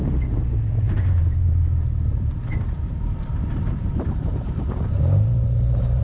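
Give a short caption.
2000 Toyota RAV4's engine revving up and down repeatedly while driven over a dirt course, its pitch rising and falling several times.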